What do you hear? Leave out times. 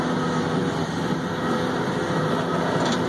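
Haul truck's diesel engine and drivetrain running while the truck drives across rough ground, heard from inside the cab: a steady drone with engine tones that drift a little in pitch.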